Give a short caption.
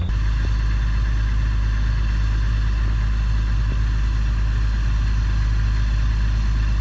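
Heavy diesel engine running steadily with a deep, unchanging drone.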